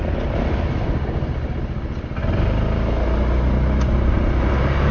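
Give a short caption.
Motorcycle being ridden: engine running under wind and road noise.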